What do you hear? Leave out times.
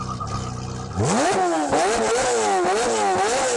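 Ferrari 458 Italia's 4.5-litre V8 with an aftermarket exhaust, idling steadily.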